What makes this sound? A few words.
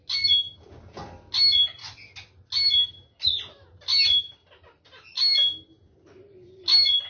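parakeet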